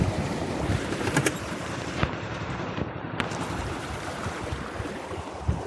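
Wind buffeting the microphone over rushing water in a small sailboat's wake, with a few sharp clicks.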